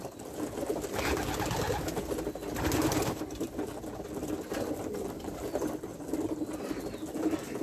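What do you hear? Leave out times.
A flock of homing pigeons cooing together in a continuous low murmur.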